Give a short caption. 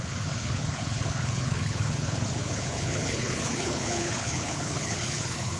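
Steady outdoor background noise: a low rumble under an even hiss, swelling and easing gently.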